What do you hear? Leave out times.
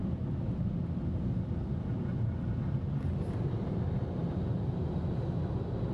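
Automatic car wash drying blowers blasting air over the car, heard from inside the cabin as a loud, steady rush of air.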